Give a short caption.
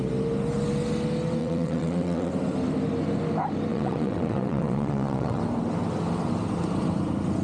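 A continuous procession of motorcycles riding past, many engines running together in a steady drone.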